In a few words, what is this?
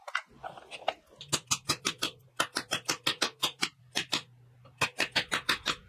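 tapping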